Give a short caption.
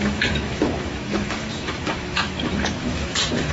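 A person chewing and biting steamed chicken and lettuce, with many short, irregular mouth clicks.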